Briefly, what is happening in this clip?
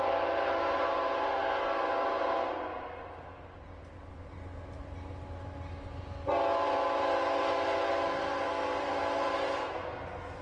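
Horn on a pair of Norfolk Southern GE AC44C6M diesel locomotives sounding the grade-crossing signal: two long blasts, a short one and a final long one that slides down in pitch. After the horn the diesel engines rumble and the wheels clack over the rail joints.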